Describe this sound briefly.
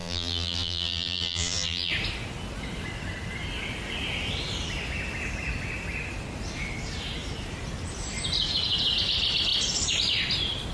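A songbird singing.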